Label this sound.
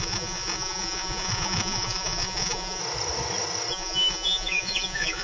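insect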